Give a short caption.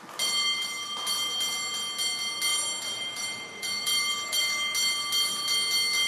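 Cable car bell rung in a rapid rhythmic routine.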